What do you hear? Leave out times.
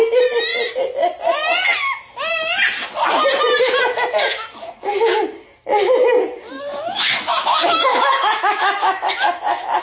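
Baby belly-laughing hard, in long runs of high-pitched laughter and giggles with short breaks between them.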